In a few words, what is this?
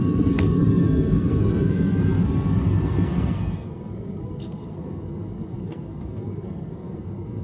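rumble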